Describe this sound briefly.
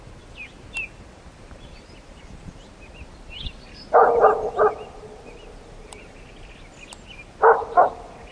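A young moose-hunting dog barking at a distance, about 150 m off.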